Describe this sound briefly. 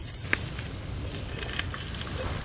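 Wood fire crackling with occasional sharp pops under a clay pot, over a low steady rumble.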